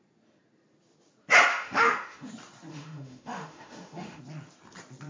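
Two corgis play-fighting: a loud double bark about a second in, followed by repeated growling and grumbling.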